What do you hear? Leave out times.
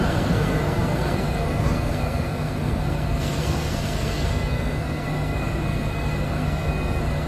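Inside an SMRT CT251 metro train: a steady hum of ventilation and running gear.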